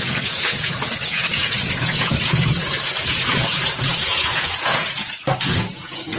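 Kitchen tap running into a plastic bowl of lemons in a stainless steel sink, water splashing as hands rub the lemons clean. The water stops a little after four and a half seconds in, and there is a single knock near the end.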